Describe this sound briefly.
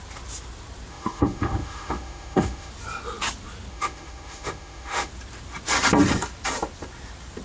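A wooden joist board being set into a wooden floor frame: scattered light knocks and scrapes of wood on wood.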